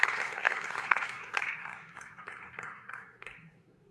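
Audience applauding. The claps thin out and die away about three and a half seconds in.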